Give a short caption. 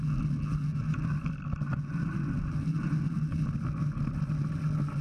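Mountain bike riding noise picked up by a camera mounted on the rider or bike: a steady, even drone with many short knocks and rattles as the bike runs over a rough dirt trail.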